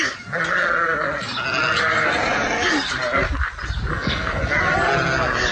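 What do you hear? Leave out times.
A flock of sheep bleating, many calls overlapping one another throughout.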